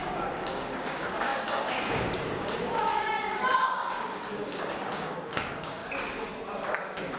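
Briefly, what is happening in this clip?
Table tennis balls clicking off paddles and the table in a rally, with the clicks of play at many other tables mixed in, in a large echoing hall. Voices are heard in the background.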